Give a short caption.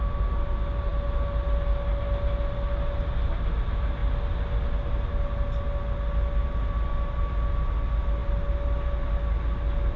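Steady deep rumble of running machinery with a constant droning hum over it, heard from inside a large vehicle.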